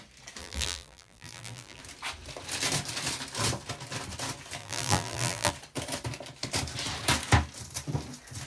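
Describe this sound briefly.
Wrapping paper being ripped and crumpled by hand in quick, irregular tears.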